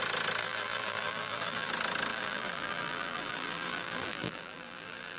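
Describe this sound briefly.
2018 JMC Vigus 2.4-litre turbo-diesel engine idling steadily with an even diesel clatter, on a test run where it runs well.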